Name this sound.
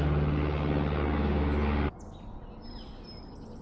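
engine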